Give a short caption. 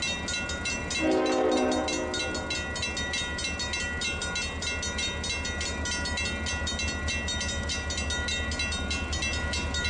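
A diesel locomotive's air horn sounding four blasts for a grade crossing, two short and two long, over the steady ringing of the crossing's warning bell.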